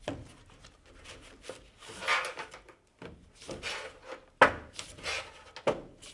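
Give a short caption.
Hand seamer clamping and bending up the half-inch edge of a sheet-metal end cap, with irregular bursts of metal scraping and rubbing, sheet metal flexing, and a few sharp clanks.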